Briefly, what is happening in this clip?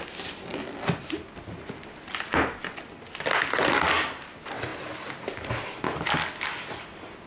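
A knife cutting through packing tape along a cardboard box's seam, with crackling and scraping of tape and cardboard.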